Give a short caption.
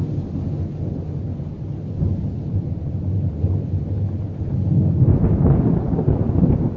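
Thunder.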